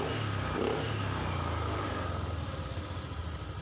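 Honda Vario 110 scooter's single-cylinder engine idling steadily, then dying away over the last second or so as it is switched off. The engine is suspected of a weak crankshaft position sensor (pulser) that makes it stall when hot.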